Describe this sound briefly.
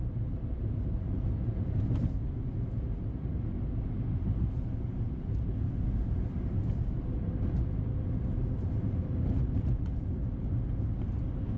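Car driving steadily through a road tunnel, heard from inside the cabin: a continuous low rumble of engine and tyre noise with a faint steady hum.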